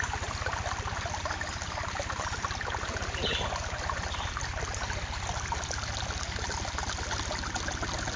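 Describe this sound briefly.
Sparrow satay skewers grilling over wood embers: a steady fine sizzle and crackle, with now and then a sharper pop.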